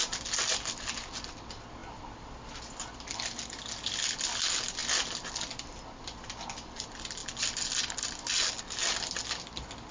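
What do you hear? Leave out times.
Silver foil wrappers of 2022 Topps Chrome Jumbo baseball card packs being torn open and crinkled, with cards handled, in faint irregular rustling bursts.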